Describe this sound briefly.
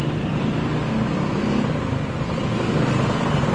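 Motor-vehicle traffic passing by.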